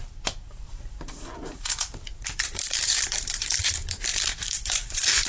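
Foil wrapper of a 2018-19 Panini Contenders Basketball card pack being crinkled and torn open by hand. The foil tears raggedly rather than cleanly. Dense crackling starts about two seconds in and is loudest near the end.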